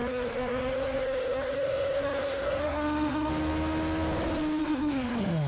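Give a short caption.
1,250 cc motorcycle engine pulling under load on a chassis dynamometer.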